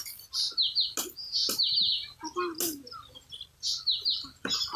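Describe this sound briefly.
Small birds chirping over and over in quick groups of short, high, falling notes, with a few sharp clicks and knocks in between.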